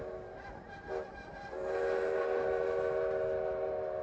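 Steam locomotive whistle blowing a chord of several steady tones. A long blast breaks off about half a second in, a short toot follows about a second in, and then a long blast starts and holds.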